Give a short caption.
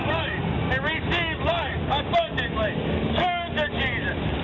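Motorcycles and cars passing along a street with their engines running, under a loud, continuous voice.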